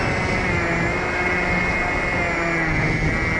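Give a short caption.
A motor running, its pitch rising and falling over and over, over a steady hiss.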